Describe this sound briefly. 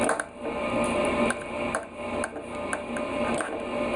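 Irregular small clicks and scrapes of hands working on the metal housing of a small electric air-horn compressor while taking it apart, over a faint steady hum.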